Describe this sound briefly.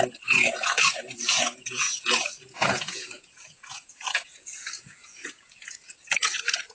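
Dogs chewing and biting at pieces of cake taken from a hand, in short irregular bursts.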